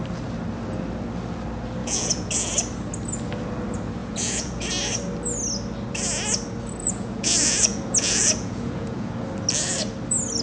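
Marmoset giving a string of short, very high-pitched calls, several sliding quickly down in pitch, coming closer together and louder from the middle on.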